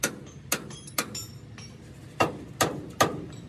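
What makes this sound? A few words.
hammer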